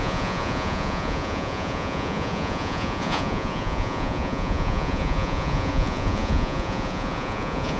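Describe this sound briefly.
A GMC C7000 dump truck's 8.2-litre Detroit Diesel runs steadily while the dump bed is lowered.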